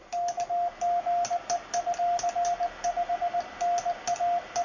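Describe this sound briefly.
Yaesu VHF transceiver in CW mode.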